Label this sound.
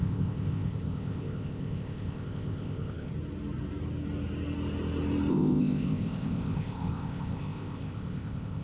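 traffic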